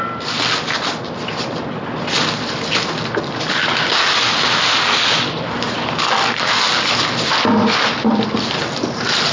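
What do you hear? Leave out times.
Compost tipped out of a plastic bucket, sliding and pattering onto a plastic tarp, with the tarp crinkling and rustling underfoot.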